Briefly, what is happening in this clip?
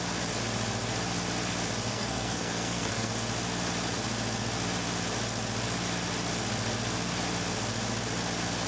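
An engine runs steadily. Its low hum steps back and forth between two pitches over a constant hiss.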